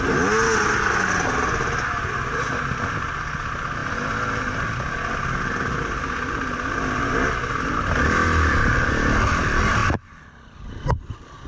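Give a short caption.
Off-road motorcycle engines running on a rocky climb, the nearest a KTM 350 EXC-F four-stroke single.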